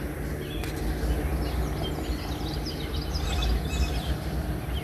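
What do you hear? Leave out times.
Outdoor marsh ambience.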